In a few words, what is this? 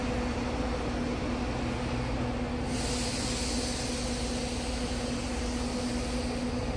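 bus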